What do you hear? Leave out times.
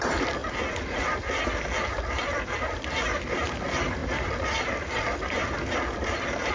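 Riding noise of a bicycle on a paved road: steady wind rumble on the microphone and tyre noise.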